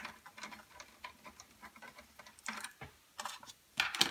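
Small screwdriver working a screw out of a laptop's metal chassis: a run of faint, irregular clicks and ticks, with a louder clatter of clicks about four seconds in.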